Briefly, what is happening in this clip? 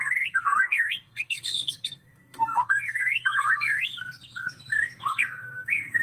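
White-rumped shama singing: a long run of varied phrases of clear whistles, pitch glides and harsher notes, broken by short pauses.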